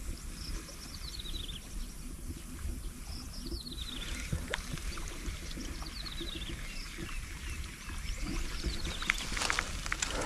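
A bird calls three times, each call a quick run of high notes falling in pitch, over a steady low background rumble. A few clicks and rustles come near the end.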